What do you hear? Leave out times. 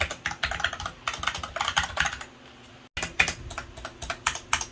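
Fast typing on a Royal Kludge RK100 mechanical keyboard fitted with new white keycaps: a dense, rapid run of keystroke clicks, as a sound test of the new keycaps.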